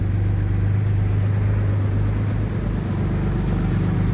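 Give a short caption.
Bulldozer's diesel engine working under load, its low drone rising and falling in pitch as the throttle changes.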